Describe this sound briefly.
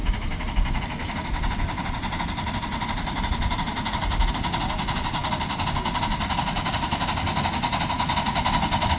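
Ridden 7½-inch-gauge miniature train approaching on its track.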